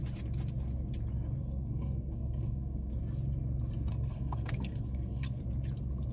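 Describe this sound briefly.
Chewing and biting into a fried chicken wing, with many scattered sharp mouth clicks, over a steady low hum.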